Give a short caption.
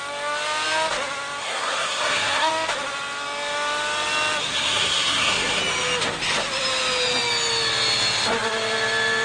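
Lamborghini Murciélago R-SV GT1's 6.5-litre V12 race engine heard from inside the cockpit under hard acceleration, its pitch climbing and dropping back at each upshift.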